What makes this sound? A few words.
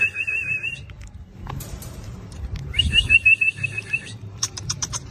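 puppy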